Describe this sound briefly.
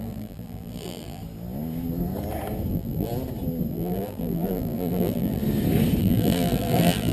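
Dirt bike engine revving up and down as the bike climbs a steep hill, growing steadily louder as it approaches.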